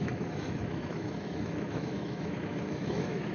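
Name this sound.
vehicle engine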